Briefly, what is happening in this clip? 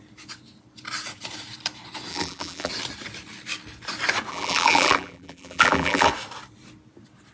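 Cardboard packaging scraping and rubbing as a black inner box is slid out of its snug grey outer box, in several rasping pushes.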